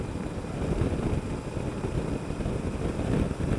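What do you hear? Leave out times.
Honda Africa Twin CRF1000L on the move: wind buffeting the action camera's microphone, mixed with the parallel-twin engine running, steady throughout.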